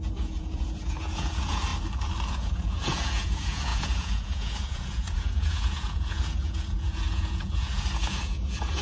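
Paper napkin rustling and crumpling as it is rubbed over the mouth and hands, in uneven bursts of crinkling.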